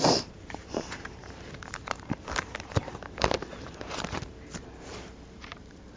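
Plastic binder sleeve pages rustling and crinkling as a card binder is handled and its pages are turned, with scattered soft clicks and taps, the loudest rustle just after the start.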